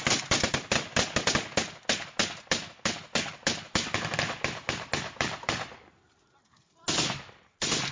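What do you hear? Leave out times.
Automatic rifle fire at close range: a long run of rapid shots.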